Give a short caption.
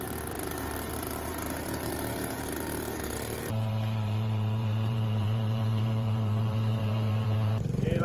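Small two-stroke engine of an Echo backpack mist blower running steadily at high speed while spraying insecticide mist.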